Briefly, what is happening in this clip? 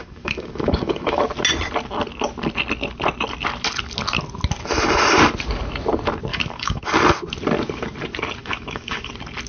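Close-miked eating sounds: kalguksu noodles in hot clam broth slurped in several long, loud pulls, with chewing in between.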